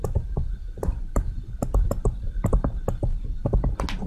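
Pen stylus clicking and tapping on a tablet while handwriting words: an irregular run of short clicks, several a second.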